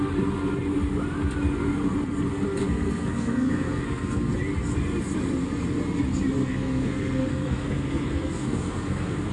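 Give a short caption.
A boat's engine running under way, with wind and water noise.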